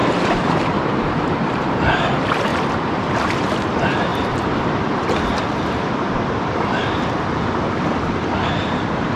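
Steady rush of river water with a few small splashes, and short high chirps repeating every second or so.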